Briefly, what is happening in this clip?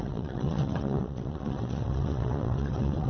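Inside an AREX 1000 Series electric train running at speed: a steady low rumble of wheels on rail with a hum underneath, no clear breaks.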